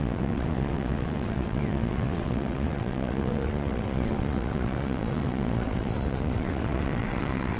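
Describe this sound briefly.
City street ambience: a steady low rumble of traffic and general town noise.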